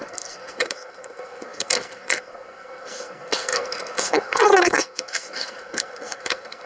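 Small sharp clicks and scrapes of a metal spudger prying and poking at a cheap plastic USB flashlight's housing, with a short pitched sound about four seconds in.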